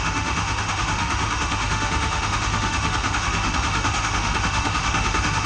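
Ford 6.0 Powerstroke diesel turning over on the starter without firing, with a steady cranking drone that stops near the end. It is a hot crank-no-start, with injection control pressure reaching only about 200 while cranking; the mechanic suspects a faulty IPR valve.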